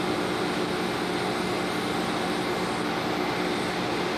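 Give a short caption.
High-amperage TIG arc (300+ amps) welding heavy-wall carbon steel pipe: a steady, even hiss with a faint hum underneath, unbroken throughout.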